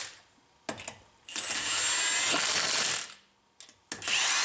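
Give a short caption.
Impact wrench running lug nuts onto a wheel.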